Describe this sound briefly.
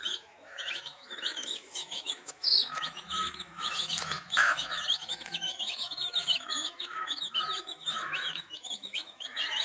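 A brood of domestic chicks peeping constantly: many quick, high chirps from several birds overlapping without a break.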